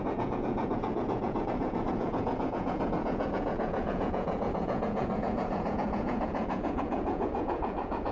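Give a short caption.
Steam locomotive working hard up the grade across a viaduct, its exhaust beating in a rapid, even rhythm over the rumble of the train.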